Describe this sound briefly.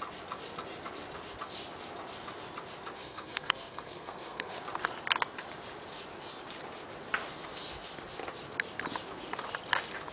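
A handheld trigger spray bottle being worked over garden shrubs: scattered small clicks and a few short spritzes.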